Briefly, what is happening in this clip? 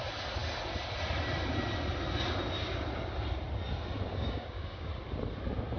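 Boeing 747-400's four jet engines at takeoff power during the takeoff roll.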